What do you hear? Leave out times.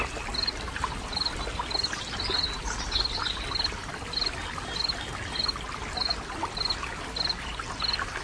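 Nature ambience.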